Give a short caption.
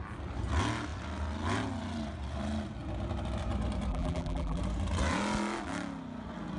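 Monster truck engine revving hard as the truck races across a dirt track. Its pitch rises and falls over and over.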